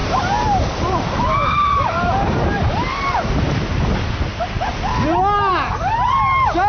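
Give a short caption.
Rushing whitewater of a rapid around an inflatable raft, with wind buffeting the microphone.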